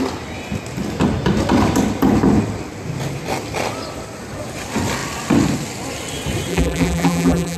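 Building-site sounds: scattered knocks and thuds, several sharp ones, with people's voices among them.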